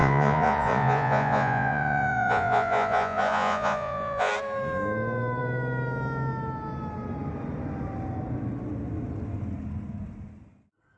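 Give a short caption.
Fire truck sirens.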